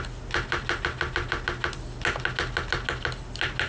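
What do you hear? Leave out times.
Spacebar of a Mountain Everest Max mechanical keyboard, with a lubed Cherry Red switch and lubed, clipped Cherry stabilizers, pressed repeatedly.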